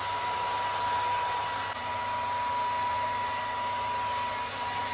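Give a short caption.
Handheld electric hair dryer blowing steadily, a loud rush of air with a steady high whine.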